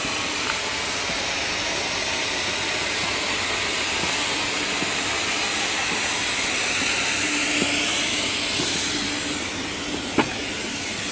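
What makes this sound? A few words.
model steam locomotive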